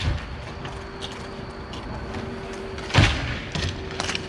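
Roller hockey play: sharp clacks of sticks and puck, the loudest about three seconds in and a few lighter ones after it, over a faint steady hum.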